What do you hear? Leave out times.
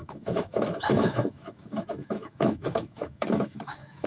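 Socket wrench working a bolt loose: a long run of irregular clicks and knocks.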